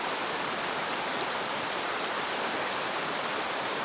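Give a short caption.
Small mountain creek rushing over rocks in shallow riffles: a steady, even rush of water.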